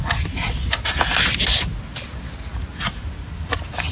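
Paper pages of an old desk diary rustling and scraping under a hand as they are handled and turned, a string of short dry brushes, busiest between one and two seconds in.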